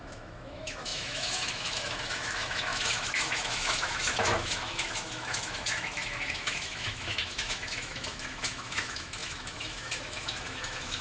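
Eggs frying in hot oil in a frying pan: a dense crackling sizzle that starts about half a second in, as the egg hits the oil, with one louder spurt a little before halfway.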